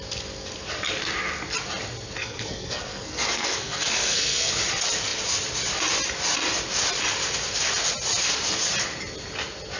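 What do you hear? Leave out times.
Close-miked chewing of a sandwich in a soft bread roll.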